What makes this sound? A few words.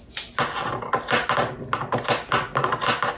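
scissors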